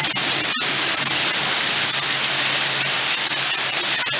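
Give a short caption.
Heavy rain pouring down in a steady hiss.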